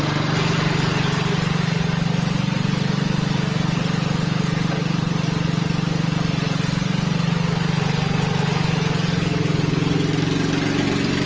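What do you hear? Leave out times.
Simplicity lawn tractor's 16 hp Kohler engine running steadily without stalling as the tractor is driven around.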